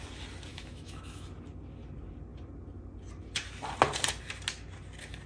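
Pages of a small paper instruction booklet being leafed through by hand: quiet at first, then a few quick paper rustles and flicks about three to four seconds in.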